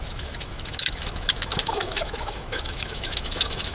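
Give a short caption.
Loose, cloddy garden soil being scraped and broken up with a long-handled tool.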